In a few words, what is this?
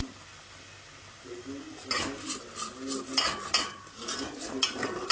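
frying masala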